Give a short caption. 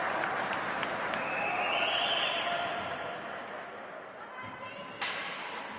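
Ice hockey play heard from the stands: sharp knocks of sticks and puck against the boards and glass.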